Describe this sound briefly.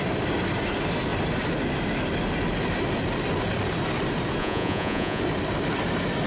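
Coal hopper cars of a freight train rolling past close by: a steady rumble and clatter of steel wheels on the rails, with a faint thin squeal from the wheels.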